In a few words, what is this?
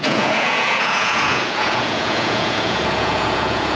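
diesel engine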